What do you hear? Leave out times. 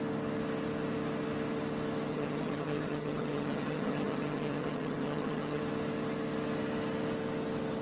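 Engine and propeller of a powered-paraglider trike running steadily in flight: a loud, constant drone with a strong unchanging hum, with no change in engine speed.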